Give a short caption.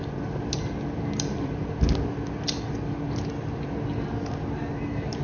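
Close-up mouth sounds of someone eating: wet chewing with a handful of sharp lip-smack clicks, over a steady low hum.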